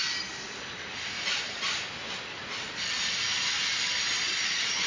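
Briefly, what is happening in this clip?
Canadian National freight train of hoppers, boxcars and tank cars rolling past close by, its wheels squealing against the rails in several steady high tones over the rumble of the cars.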